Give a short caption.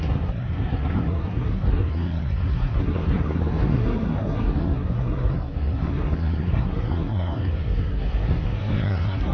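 Steady heavy wind buffeting on the microphone of a camera mounted on a moving motorcycle, a dense low rumble that holds at one level throughout.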